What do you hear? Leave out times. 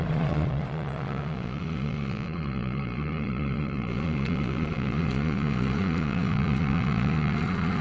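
Diesel engines running steadily.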